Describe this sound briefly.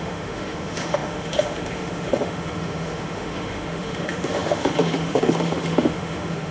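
Liquid splashing and dripping into a stainless steel sink.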